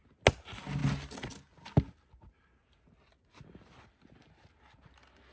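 A large axe strikes a knotty log round about half a second in with a sharp wooden knock. A second, quieter knock follows about a second and a half later. The blade lodges in the round without splitting it. Faint scuffs and crunches follow.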